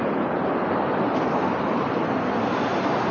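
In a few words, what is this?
road traffic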